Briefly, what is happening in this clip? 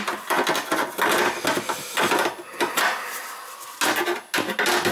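Steel pliers gripping and bending the ragged edge of a faucet hole in a stainless steel sink deck.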